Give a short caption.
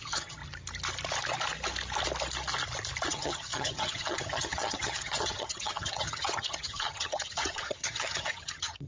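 Pool water splashing and sloshing as a corgi paddles in a swimming pool.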